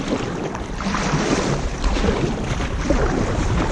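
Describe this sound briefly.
Kayak paddle strokes splashing through calm canal water, with wind noise on the microphone.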